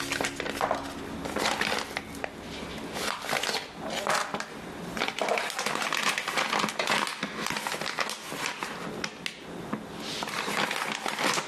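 Plastic tea packets crinkling as they are handled and shifted on a shelf: a fast, irregular run of crackles and rustles.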